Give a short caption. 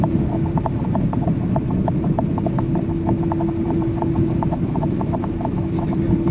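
Steady road noise of a car driving at speed, with a dense run of small clicks or rattles throughout and a hum that comes and goes in stretches.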